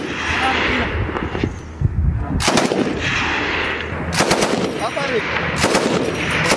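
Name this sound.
machine gun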